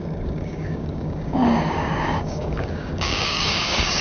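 A heavy conventional level-wind sea reel (Penn 340 spooled with 100-pound line) being cranked against a big sturgeon, in two spells of whirring rasp, the second about a second and a half long.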